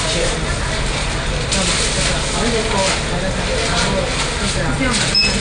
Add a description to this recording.
Sitting inside a convenience store, Binaural recordings, Zoom H6+ Soundman OKM II